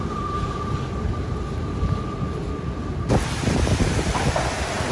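Hurricane wind rumbling on the microphone, with a faint steady whistle. Nearly three and a half seconds in it cuts abruptly to heavy wind-driven rain hissing, with gusts buffeting the mic.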